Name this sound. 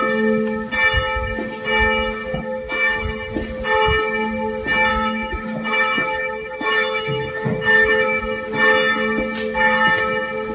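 church bell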